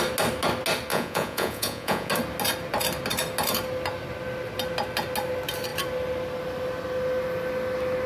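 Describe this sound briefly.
A hammer striking freshly stick-welded steel plates.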